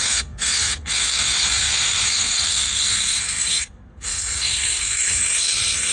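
Aerosol brake cleaner hissing as it is sprayed through a turbo oil feed banjo bolt to flush baked oil gunk out of its filter screen: several short squirts, then a long spray, a brief break just past three and a half seconds in, and a second long spray that stops near the end.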